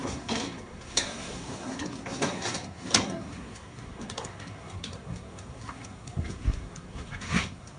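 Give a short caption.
Countertop toaster-style oven being shut on a loaded rack.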